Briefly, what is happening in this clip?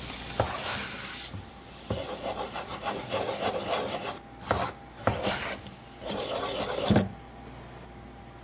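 A spatula scraping and stirring around the inside of a nonstick saucepan as chocolate is mixed into hot cream for ganache.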